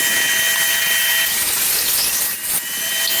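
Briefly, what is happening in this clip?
Portable table saw cutting plywood: a few light knocks.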